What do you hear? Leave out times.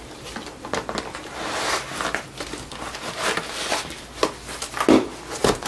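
A disc-bound paper planner and its plastic cover being handled and slid into a zippered planner case: soft rustling and sliding of paper and plastic, with a few light knocks.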